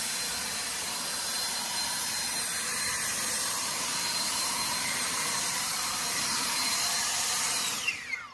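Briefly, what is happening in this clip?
Aoetree 20-volt brushless cordless leaf blower spinning up with a rising whine, running steadily with a high fan whine over the rush of air.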